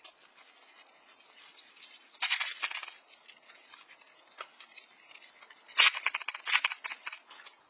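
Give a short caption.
Raccoons eating dry cat kibble from a metal pan: scattered crunching and clicking.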